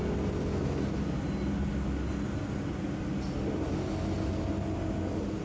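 Factory packaging machinery running with a steady mechanical hum and whir carrying several low steady tones; a deeper rumble under it drops away about two seconds in.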